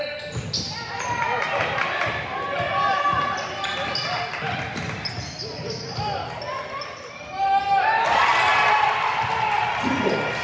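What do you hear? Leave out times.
Basketball bouncing on a hardwood gym floor during play, with players' and spectators' shouts echoing in a large gym.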